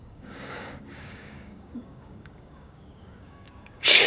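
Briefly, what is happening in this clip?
A person breathing heavily: a few faint breaths.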